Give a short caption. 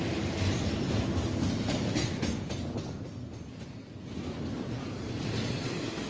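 Norfolk Southern intermodal freight train's cars rolling past close by.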